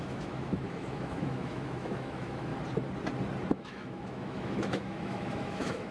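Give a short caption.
Airbus A320 cabin noise with the aircraft on the ground: a steady low hum of ventilation.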